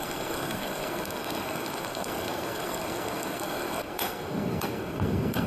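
Steady rain falling on street pavement. About four seconds in it gives way to a metal spoon stirring dry powder in a glass bowl: a soft scraping, with several sharp clinks of the spoon against the glass.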